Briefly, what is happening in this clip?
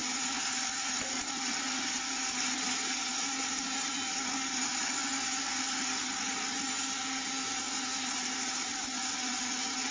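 Automatic circular seam welding machine welding around a rotating gas tank shell: the steady hiss and crackle of the welding arc over a constant machine hum with a few fixed tones.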